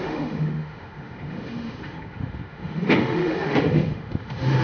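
Internal parcel lift of a Latvijas Pasts automated parcel terminal running as it carries a parcel up to the collection window, with a couple of mechanical clicks about three seconds in and a steady motor hum near the end.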